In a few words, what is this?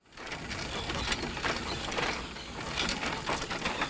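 ambient noise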